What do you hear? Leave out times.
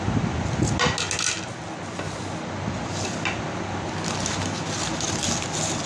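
Paper plates and newspaper wrapping being handled: crinkling and rustling paper with a few sharp clicks and taps as plates are set down on newspaper.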